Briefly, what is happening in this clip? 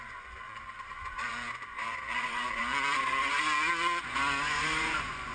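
Dirt bike engine heard from the rider's helmet camera on a motocross lap, its revs climbing and falling over and over as the throttle is opened and closed through the gears, with a few brief drops where the throttle is shut off.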